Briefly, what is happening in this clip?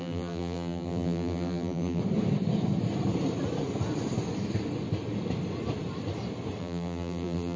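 Indian Railways passenger train running, heard from on board: a loud, steady rumble of wheels on the rails with a few faint clicks later on.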